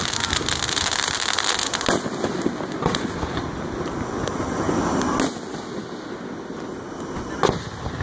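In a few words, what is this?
fireworks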